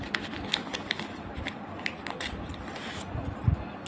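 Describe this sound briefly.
Hands handling a ball of wool yarn over knitting on steel needles.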